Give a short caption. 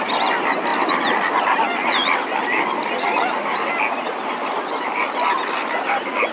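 A dense chorus of many birds calling at once: short chirps and quick up-and-down whistles over a steady crowd of lower calls.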